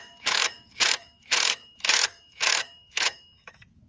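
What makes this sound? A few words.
impact wrench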